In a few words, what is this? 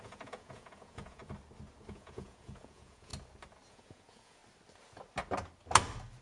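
handling noise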